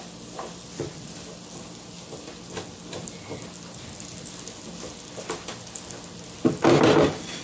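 Silicone spatula stirring and scraping meat crumbles in a nonstick frying pan, light scrapes and ticks, then a brief loud clatter of a few knocks about seven seconds in.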